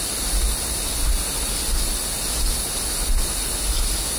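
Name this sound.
footsteps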